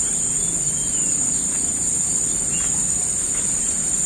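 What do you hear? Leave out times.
Crickets trilling in a steady high drone over a low rumble of distant traffic, with small birds chirping in quick runs.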